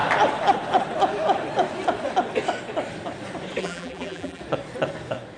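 A man laughing heartily into a microphone in quick repeated pulses, about four a second, gradually fading toward the end.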